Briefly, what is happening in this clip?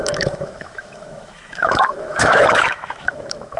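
Water gurgling and bubbling around a camera held underwater.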